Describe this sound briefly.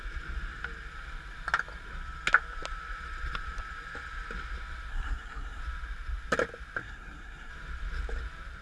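Rocks knocking together as they are stacked by hand to build a step under a rock crawler's tyre.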